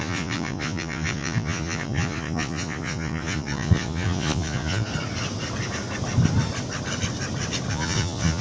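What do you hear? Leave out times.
A flock of domestic ducks quacking softly in short, scattered low calls as they forage, over a fast, even, high-pitched pulsing in the background.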